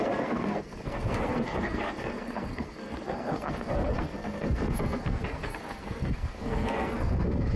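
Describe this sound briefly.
Electric mountain bike rolling down a dirt and rock singletrack: tyres rumbling over the trail, the noise swelling and dropping with the terrain, mixed with wind buffeting the camera microphone.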